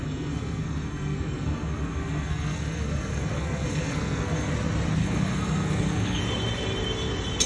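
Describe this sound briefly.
Steady low rumble of road traffic and vehicle engines.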